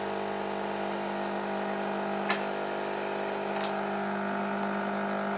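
Nescafé Dolce Gusto Jovia capsule coffee machine's pump running with a steady hum while it brews the coffee pod into a glass of frothed milk. A single sharp click comes about two and a half seconds in.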